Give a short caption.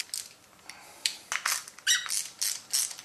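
Hand ratchet clicking in short, irregular runs while the 10 mm bolts holding the valve cover of a Subaru EJ25 engine are loosened.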